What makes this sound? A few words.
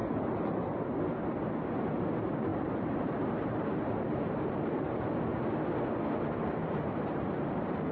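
rumble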